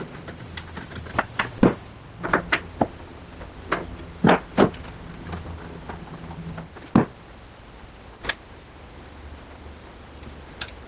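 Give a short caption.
Hand-tool work on a wooden workbench.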